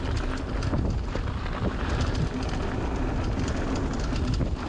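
Ragley Big Al hardtail mountain bike ridden fast over a dirt trail: steady tyre rumble and wind buffeting the camera microphone, with frequent clicks and rattles from the bike over the bumps.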